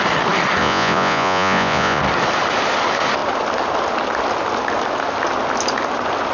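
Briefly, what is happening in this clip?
Rain ambience in a lo-fi track: a steady hiss of rain noise with scattered faint crackles and no beat.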